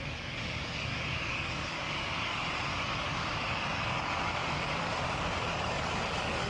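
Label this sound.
jet engine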